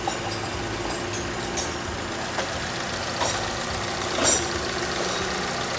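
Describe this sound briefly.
2017 Hyundai Tucson engine idling steadily with the A/C running while the system is charged with R-134a refrigerant.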